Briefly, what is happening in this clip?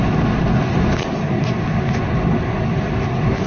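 Steady engine and road noise of a car heard from inside its cabin while it drives slowly in traffic.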